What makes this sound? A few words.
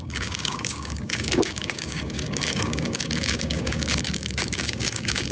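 plastic packaging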